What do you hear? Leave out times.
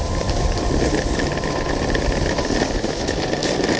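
Electric skateboard riding on rough, rock-studded asphalt: a steady rumble of the wheels on the road.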